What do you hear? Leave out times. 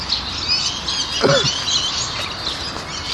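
Many birds chirping and calling together over a steady low background noise.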